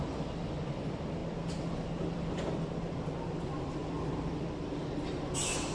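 Tokyu 5050 series electric commuter train standing at an underground platform with its doors shut, its equipment giving a steady low hum. There are a couple of faint clicks, and a short burst of hissing air about five seconds in.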